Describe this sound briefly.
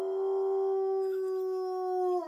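Old English Sheepdog howling.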